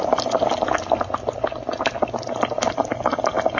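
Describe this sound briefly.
Fish stew boiling hard in a pot: a steady, dense bubbling made of many small pops.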